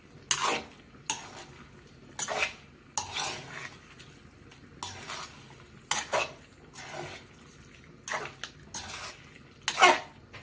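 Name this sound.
spatula and pan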